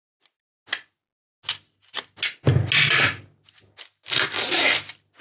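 Clear plastic shrink-wrap being cut and pulled off a small cardboard box: a few light clicks and ticks, then two spells of crinkling and tearing plastic, about three seconds in and again near the end.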